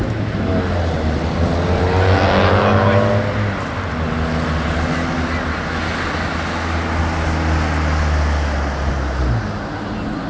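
A vehicle engine running with a steady low drone; its pitch climbs and falls back between about one and three and a half seconds in, and the drone stops about nine and a half seconds in.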